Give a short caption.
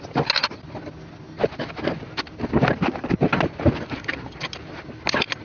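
A wrench clicking and metal tools clinking on the oil-pan and transmission drain plugs of a Mitsubishi 4G63 AWD drivetrain, in quick irregular bursts.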